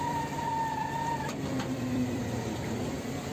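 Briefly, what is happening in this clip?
Truck-mounted concrete pump running while a mixer truck's chute feeds concrete into its hopper.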